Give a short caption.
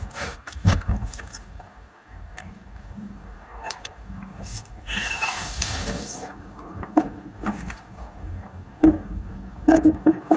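A newborn-kitten birthing box being handled: scattered sharp knocks and rustles.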